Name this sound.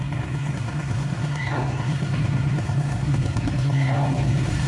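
diesel locomotive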